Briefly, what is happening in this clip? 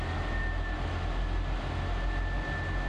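A car engine running steadily close by.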